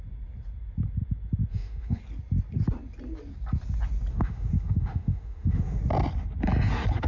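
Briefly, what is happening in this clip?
A beaver walking on a vinyl plank floor: irregular clicks and pats of its feet and claws on the hard floor.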